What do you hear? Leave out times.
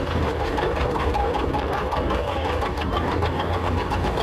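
Small inboard boat engine running steadily with a fast, even knocking beat.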